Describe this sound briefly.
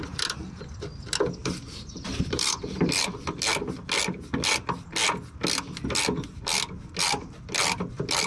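Hand ratchet with a socket loosening a 7/16 nut.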